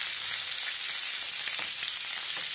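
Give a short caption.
Marinated chicken breast sizzling in hot oil in a non-stick frying pan.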